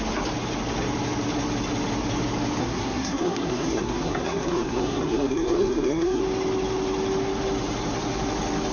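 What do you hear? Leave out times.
Small tractor's engine running close up with a steady rattle, its pitch shifting now and then as the front-end loader moves a log hanging on a chain.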